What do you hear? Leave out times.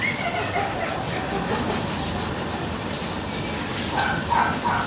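A run of short, pitched animal calls, about five in quick succession, with a few scattered calls earlier.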